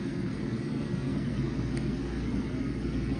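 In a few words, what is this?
machine hum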